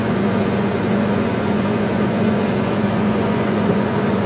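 Steady low hum with an even hiss, with a couple of very faint ticks in the second half.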